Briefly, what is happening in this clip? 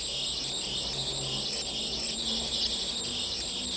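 High-voltage arc of a small Jacob's ladder climbing between two upright wires, giving a steady high-pitched buzzing hiss.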